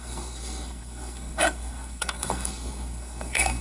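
Kitchen knife working at the lid of a tin can: a few scattered sharp clicks and taps of metal, the loudest about three and a half seconds in, over a low steady hum.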